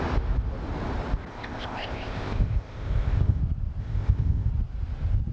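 Wind buffeting a camcorder microphone: a heavy low rumble with a hiss over it, changing abruptly a few times as the recording cuts.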